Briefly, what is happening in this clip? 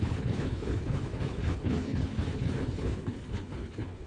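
Dark blue Benelux "Hondekop" electric train rolling past.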